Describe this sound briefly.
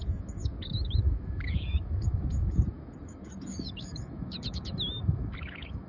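European robin singing: high, thin warbling phrases with short pauses between them. Low rumbling thumps on the microphone.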